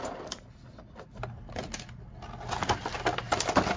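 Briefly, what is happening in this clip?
Stiff clear plastic packaging tray and cardboard box being opened and handled: irregular crinkling and crackling of plastic with scattered sharp clicks and knocks.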